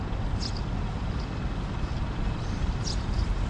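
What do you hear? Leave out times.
Road traffic at a city intersection: a steady low rumble of vehicle engines and tyres.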